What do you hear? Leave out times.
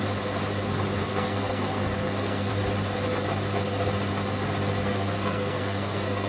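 Hoover front-loading washing machine tumbling a sudsy load during its suds-lock routine.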